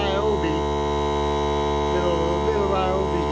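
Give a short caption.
Ryobi 18-volt cordless portable air compressor running with a steady hum.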